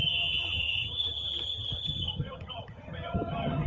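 Referee's whistle blown in one long, shrill, steady blast of a little over two seconds, signalling the end of the play. Shouting voices of players and spectators follow.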